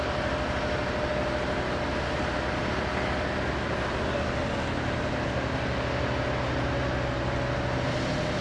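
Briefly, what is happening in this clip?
An engine running steadily at constant speed.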